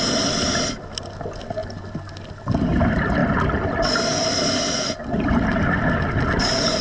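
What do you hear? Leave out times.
Scuba diver breathing through an Atomic regulator underwater.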